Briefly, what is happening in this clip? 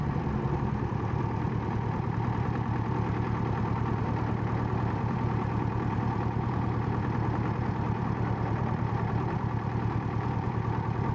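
Farm Pro 2420 compact tractor's diesel engine running.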